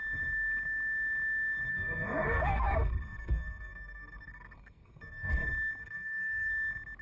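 Electric RC crawler's motor and speed controller whining: a steady high tone while the throttle is held, a rising whir as the motor spins up just before three seconds in, then the tone cuts out for about two seconds and comes back. A short knock comes around five and a half seconds.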